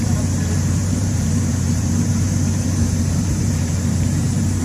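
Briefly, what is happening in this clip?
Steady low mechanical hum with faint voices of people in the background.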